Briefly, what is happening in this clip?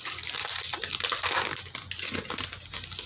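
Foil wrapper of a 2020 Panini Rookies & Stars football card pack crinkling and tearing as it is ripped open by hand.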